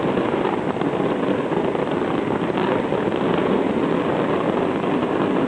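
Aerial fireworks going off in a dense, continuous crackle of rapid small reports, with no single loud bang standing out.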